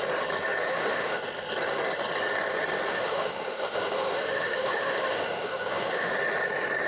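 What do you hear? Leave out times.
Single-phase electric motor of a wheeled furrowing cultivator running under load as it cuts a furrow through dry soil: a steady whine with rattling.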